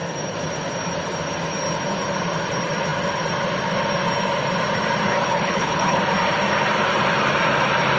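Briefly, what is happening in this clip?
Jetfoil ferry's gas turbines and waterjets running: a steady rushing noise with a thin high whine over it, growing steadily louder.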